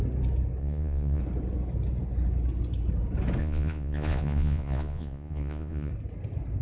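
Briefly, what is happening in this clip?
GAZelle van engine heard from inside the cab, pulling steadily up a long climb.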